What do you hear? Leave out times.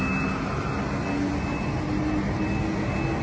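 SDA-1300 relief sanding machine running with its rotating sanding drums working MDF cabinet fronts on the conveyor: a steady, dense whir and rush of air.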